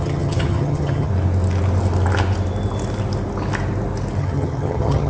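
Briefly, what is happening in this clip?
Wire whisk stirring wet chocolate cake batter and milk in a glass bowl: soft wet squishing with scattered light clicks of the whisk against the glass.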